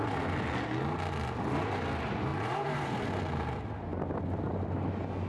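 Engine of a modified mud-bog truck revving in a few blips while standing still, then dropping back to a steady idle about three and a half seconds in.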